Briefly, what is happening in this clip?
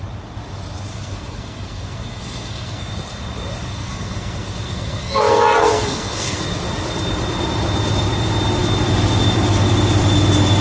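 A freight train led by GE C40-9W diesel locomotives passes.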